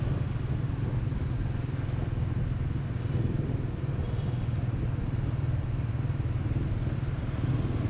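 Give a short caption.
Motorbike riding along a city street, heard from the rider's seat: a steady low rumble of engine and road noise.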